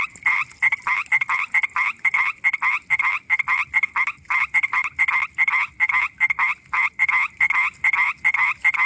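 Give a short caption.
Common tree frog calling.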